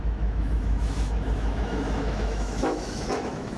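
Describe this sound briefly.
Train passing close by.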